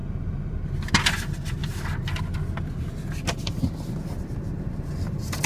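Low, steady rumble of a car driving slowly, heard from inside the cabin. Short clicks and rustles sound over it, the loudest about half a second in and others near the middle and near the end.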